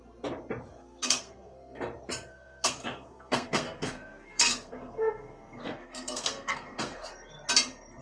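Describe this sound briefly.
A metal spoon and ladle clinking and scraping against a steel karahi and small steel bowls.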